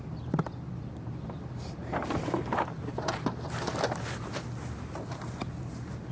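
Handling noise: a sharp knock a little under half a second in, then a flurry of clicks and rustling from about one and a half to four seconds in, over a faint steady low hum.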